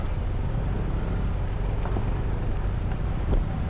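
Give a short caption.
Scooter or motorcycle engine running steadily while riding an off-road stony track, with wind buffeting the microphone.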